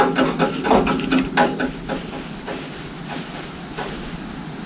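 Several light clicks and rattles in the first two seconds as wires and small parts are handled at a new furnace transformer, then only faint room tone.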